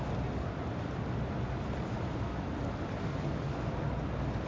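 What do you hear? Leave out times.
Outboard-powered boats running steadily past at close range, engine drone mixed with water washing off the hulls and wind buffeting the microphone.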